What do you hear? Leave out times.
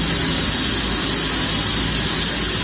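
Steady, even background hiss with a faint low hum underneath; no distinct sounds stand out.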